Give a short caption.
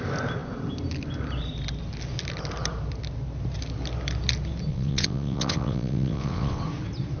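Birds singing and calling, many short high chirps repeated throughout, over a steady low rumble, with a few sharp clicks.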